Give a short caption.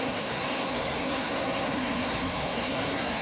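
Jet noise from a Boeing 777 climbing away after takeoff, a steady hiss with a high whine.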